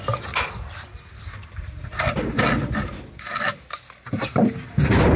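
Hands working a combination square and steel rule against rough-sawn timber while marking it with a pencil: wood and metal scraping and rubbing. There is a short sharp knock about four seconds in and the loudest scrape just after it.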